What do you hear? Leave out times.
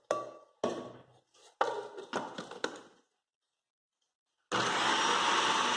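A few clicks and knocks as the food processor's lid and pusher are fitted.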